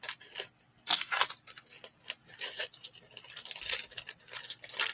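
Scattered light clicks and rustles of small items being handled, irregular and fairly quiet, over a faint steady hum.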